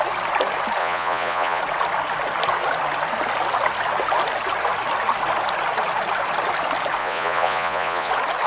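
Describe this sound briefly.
Steady running-water sound like a stream, an even rushing hiss with fine crackle that holds constant with no pauses.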